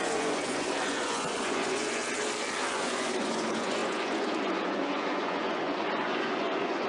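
Late model stock car engines running at race speed around the oval: a loud, steady engine drone whose pitch slowly rises and falls as the cars lap.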